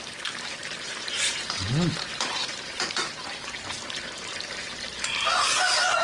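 A spoon clicks a few times against a plate or bowl during tasting, over a steady hiss, with a short hummed "mm" about one and a half seconds in. About five seconds in, a louder hiss with a steady high held tone comes in.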